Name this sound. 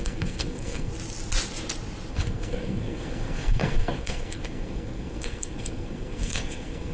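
clicks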